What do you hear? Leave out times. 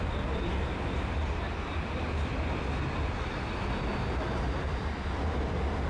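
Train running on the elevated railway overhead.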